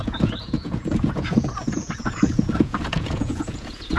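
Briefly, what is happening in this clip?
Domestic ducks giving short, low, irregular quacks.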